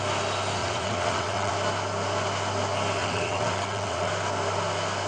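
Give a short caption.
Vertical milling machine running steadily.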